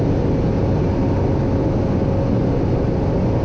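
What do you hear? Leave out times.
Cabin noise of a Cessna 208B Caravan in flight: its single Pratt & Whitney PT6A turboprop and propeller give a steady drone with a low hum.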